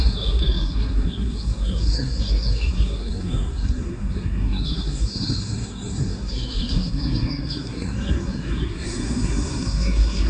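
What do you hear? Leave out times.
Small birds chirping and singing on and off over a low, steady background rumble.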